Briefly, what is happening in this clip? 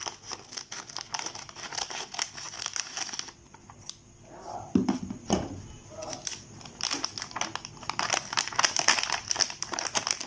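Crinkly plastic food packets rustling and crackling as they are handled, in irregular bursts.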